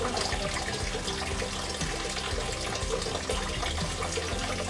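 Spring water running steadily from a stone spout into a basin.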